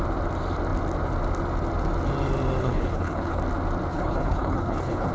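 Steady interior engine and road noise of a Fiat Tempra Stile turbo cruising along an open road, a dense even rumble.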